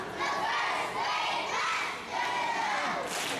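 A class of kindergarten children shouting loudly together, many young voices at once.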